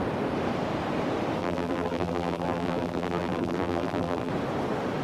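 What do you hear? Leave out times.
Atlantic Ocean surf breaking and washing up the beach, a steady rush of wave noise that swells gently now and then.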